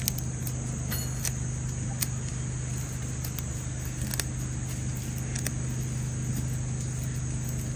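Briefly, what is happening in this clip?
Steady high-pitched chirring of insects, with scattered light clicks and a low steady hum underneath.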